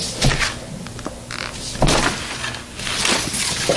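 Light table-top handling sounds: a few soft knocks and rustles as a paper reference photo is moved aside and a paintbrush works paint in a watercolour palette. The clearest knock comes about two seconds in.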